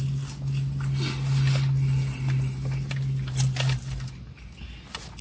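Close-up eating sounds: a man chewing, with wet mouth clicks. Under them runs a low steady hum that stops about four seconds in.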